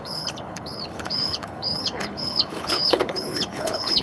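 Baby chicks peeping steadily, about three high peeps a second, each a level note that drops at the end, with a few faint taps and scratches in their cardboard box.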